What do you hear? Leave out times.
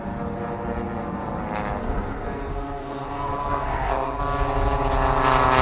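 Propeller engines of large-scale radio-controlled WW2 fighter models running together as the formation flies past.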